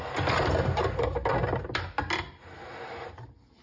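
Plastic gun-cleaning vise being moved and set up on a workbench: plastic clattering and scraping for a couple of seconds, with a few sharp clicks around two seconds in, then quieter handling.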